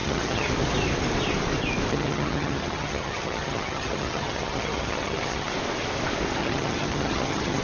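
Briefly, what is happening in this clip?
Heavy rain drumming steadily on an umbrella overhead and on corrugated metal sheeting.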